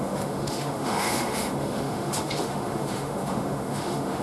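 Close-up mouth sounds of someone chewing a mouthful of rice, with a few light clicks about two and a half seconds in, over a steady low hum.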